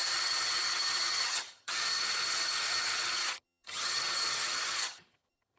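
Cordless drill/driver running in three short bursts with a steady whine, driving small brass screws through a brass plate into a wooden plaque base. Faint small ticks of handling follow near the end.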